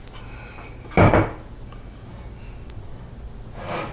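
A single hard knock about a second in, from a glass gallon fermenting jug being handled and set on the countertop, with a few faint clicks around it.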